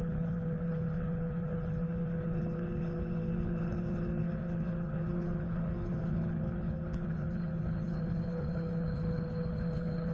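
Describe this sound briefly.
Helicopter in cruise flight, engine and rotor noise picked up by a camera mounted on the outside of its nose: a steady drone with a strong low hum and a few steady higher tones.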